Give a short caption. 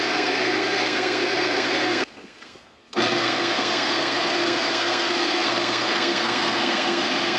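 Drill press running and drilling a hole through a steel flat bar.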